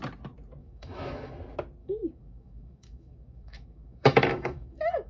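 Makeup items being handled and set down: a few clicks and knocks, a short rustle, and a loud clatter about four seconds in. Two brief pitched squeaks come through, one around two seconds in and one near the end.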